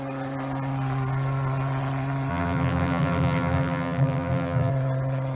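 Handheld thermal fogger's pulse-jet engine running, a steady low-pitched drone that dips slightly near the end as it puts out dense fog.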